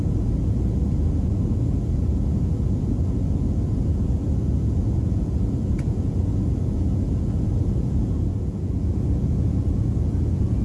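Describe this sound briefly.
Steady low cabin rumble of a Boeing 737-400 on descent, heard inside the cabin from over the wing: the CFM56-3 engines and the airflow over the fuselage. A couple of faint clicks can be heard along the way.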